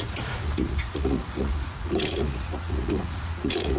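Half-inch ratchet with a 1⅛-inch socket clicking as it backs off a fuel filter housing cap: a quick run of clicks at the start, then short ratcheting strokes about two and three and a half seconds in.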